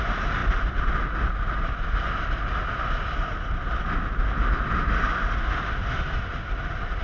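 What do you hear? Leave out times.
Wind buffeting a camera microphone: a steady, gusting low rumble under a constant hiss.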